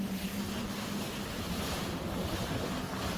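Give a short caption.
Jet ski engine running steadily under way, with a steady drone, over rushing water and wind buffeting the microphone.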